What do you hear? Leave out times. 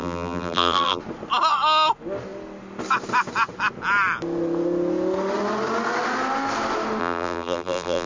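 Audi R8 V10 Plus 5.2-litre V10 cold start: the engine flares up as it catches.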